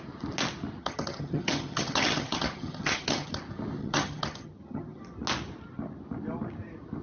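Firecrackers going off at irregular intervals: about a dozen sharp cracks over a steady hiss, the loudest about five seconds in.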